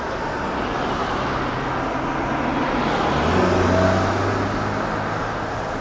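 A car's engine passing close by at low speed, its low hum swelling to a peak about four seconds in, over steady city street noise.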